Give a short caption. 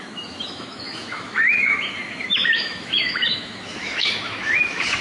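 Wild birds calling.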